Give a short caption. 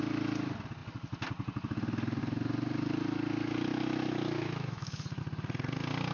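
Yamaha Rhino side-by-side's engine working hard under load, climbing out of a steep dirt gully.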